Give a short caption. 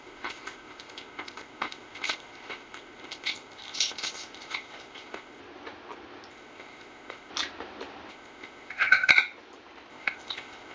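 Eating sounds of a person eating with his hands: chewing and fingers working rice and shrimp on a plate, heard as scattered small clicks and crackles.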